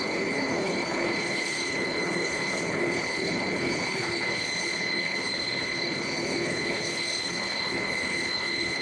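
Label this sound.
turboprop engine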